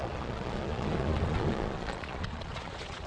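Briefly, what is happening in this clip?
Small waves washing over a pebble beach, with wind on the microphone.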